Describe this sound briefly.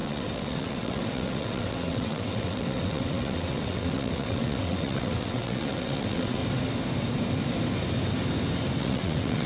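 Electric trains in a station hall.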